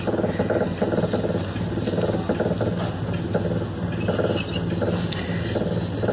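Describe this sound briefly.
A card dragging through a layer of Elmer's glue on a spinning Edison Diamond Disc, giving a steady, rhythmic purring rub over the turntable's low running hum.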